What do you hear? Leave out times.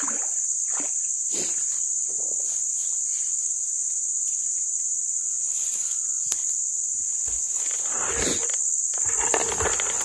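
Steady high-pitched chorus of forest insects, with a few short splashes and rustles as a hooked fish is pulled from the water and handled.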